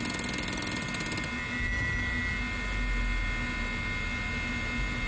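Audi A8 engine being started by push button: the starter cranks for about two seconds, then the engine catches with a brief rise and settles into a steady idle. A short beep sounds as it catches.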